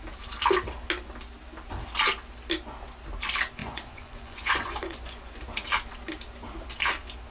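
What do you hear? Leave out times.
Capfuls of cleaning liquid poured one after another into a boat's toilet bowl.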